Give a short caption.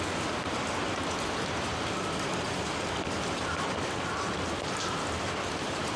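Steady patter of light rain, with a few faint scattered clicks.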